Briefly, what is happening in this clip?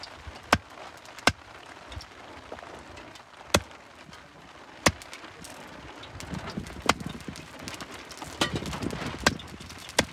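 Machete chopping a goat head on a wooden stump block.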